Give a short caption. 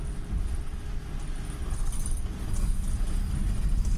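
Inside a Volvo MCV Evora single-deck bus on the move: steady engine and road rumble, with the engine note slowly rising and falling as the bus changes speed.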